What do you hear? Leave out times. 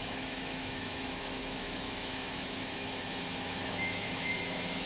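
A steady mechanical hum with several faint steady tones under it, from a running household machine.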